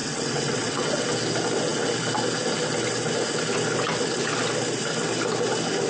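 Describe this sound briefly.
Kitchen faucet running a thin steady stream into a plastic cup and a sink of soapy water. A few sharp light knocks of plastic dishes being handled come now and then.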